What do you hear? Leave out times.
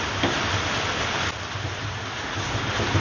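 Heavy storm rain heard from inside a workshop, a steady hiss.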